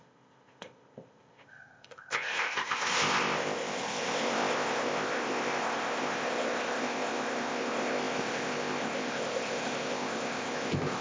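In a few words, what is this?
car engine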